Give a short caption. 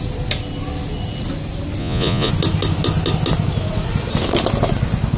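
Steel slotted ladle clinking against an iron kadai while fried palm-fruit fritters are lifted out of the oil. Two single clinks.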